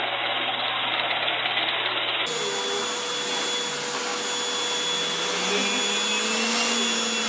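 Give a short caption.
Vacuum cleaner running, its hose nozzle working over carpet: a steady rushing drone with a whine that wavers up and down in pitch.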